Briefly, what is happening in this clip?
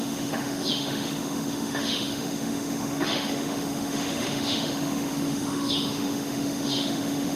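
Forest ambience.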